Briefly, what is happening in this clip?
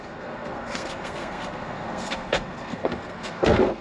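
Knocks, clicks and rustling of someone climbing into a pickup truck's cab and settling on the seat.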